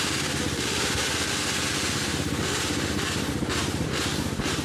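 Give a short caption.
Off-road motorcycle engine revving hard, its pitch rising and falling, while the bike is bogged down in deep mud.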